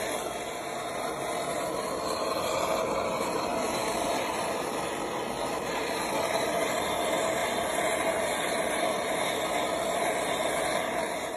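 Handheld gas-cartridge blowtorch burning with a steady rushing noise while it heats the bores of a seized engine block, where white spirit is also burning.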